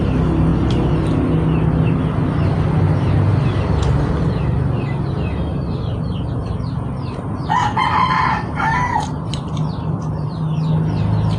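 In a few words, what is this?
rooster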